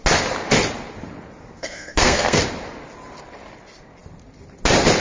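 A multi-shot box of stacked firework rockets firing, three loud sudden bangs about two seconds apart, each dying away over about a second.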